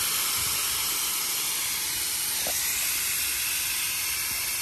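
Nitrogen hissing steadily out through a manifold gauge set's hoses as the valves are cracked to bleed off an AC system's pressure-test charge of just over 150 psi.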